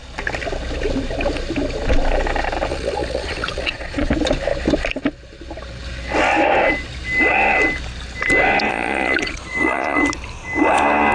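Water sloshing and knocking against the camera housing as it enters the lake. About five and a half seconds in, a run of pulsing underwater whirring with a steady high whine begins, turning continuous near the end: motor or propeller noise heard through the water.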